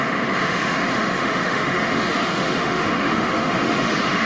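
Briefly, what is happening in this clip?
Agusta A109 Grand twin-turbine helicopter running on the ground with its rotors turning: a steady turbine whine over the rotor and engine noise, unchanging in level.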